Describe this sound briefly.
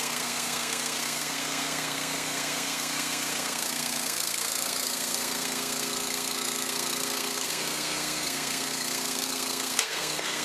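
10 HP Briggs and Stratton engine running a hydraulic log splitter, its note shifting in pitch several times as the splitter works.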